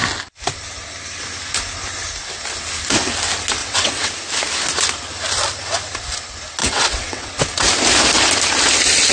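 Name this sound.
knocking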